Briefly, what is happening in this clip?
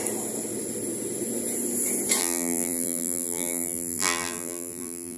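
Metal spatula scraping and clanking against a steel wok as noodles are stir-fried, over a steady frying hiss. Several sharp clanks come at uneven intervals.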